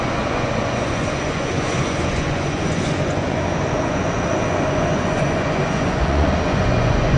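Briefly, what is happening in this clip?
R68A subway car standing in the station with a steady hum.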